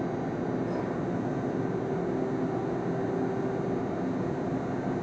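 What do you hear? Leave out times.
Romi M23 CNC lathe running, a steady mechanical hum.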